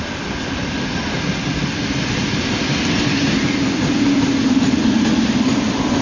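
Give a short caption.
Electric commuter train running on the rails.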